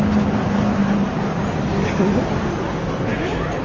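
Street noise with a vehicle engine running, a steady hum that fades after the first second, and indistinct voices in the background.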